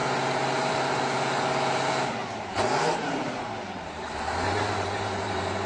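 Diesel engine of a giant articulated four-wheel-drive farm tractor running steadily. About two and a half seconds in it is suddenly revved, blowing black smoke from its exhaust stacks, then it settles into a steady, lower note.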